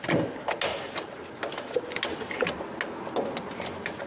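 Lotus Elise gear shift cable ends being worked out of their metal chassis bracket by hand: irregular metallic clicks and light knocks, the sharpest just under a second in.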